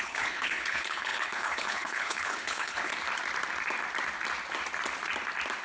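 Audience applauding: dense, steady hand-clapping.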